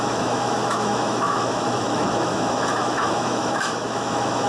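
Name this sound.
fan hum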